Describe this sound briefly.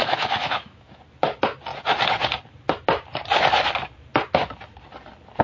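Candy packaging being torn open and handled by hand.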